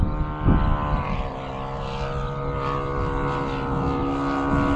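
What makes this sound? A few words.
model airplane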